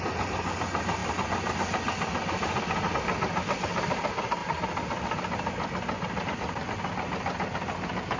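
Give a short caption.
Caterpillar D7E diesel-electric bulldozer running steadily while it pushes soil with its blade: an even engine tone under a steady hiss.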